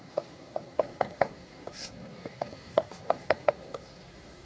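Kitchen knife chopping a hard-boiled egg on a wooden cutting board: quick, uneven taps of the blade on the board, a brief lull about two seconds in, then a faster run of taps.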